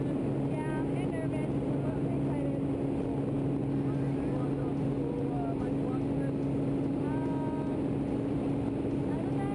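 Small propeller plane's engine, heard inside its cabin: a loud, steady drone that holds an even pitch, with faint voices talking under it.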